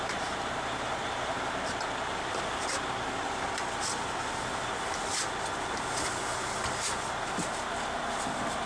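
Heavy diesel engine running steadily, with a few short sharp clicks scattered through.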